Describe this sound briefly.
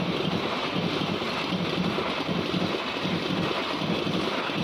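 Diesel-hauled passenger train passing close by, its coach wheels clattering in a steady rhythm over the rail joints.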